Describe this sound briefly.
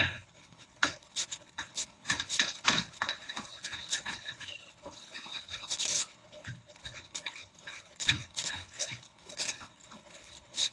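Irregular sharp knocks and clatter of a stone pestle pounding spices in a mortar (ulekan), over the faint steady sizzle of tempe frying in oil in a wok.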